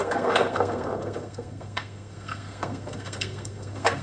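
Spanner tightening a nut onto a lawnmower's plastic front wheel: a rapid run of small clicks and rattles, busiest in the first second.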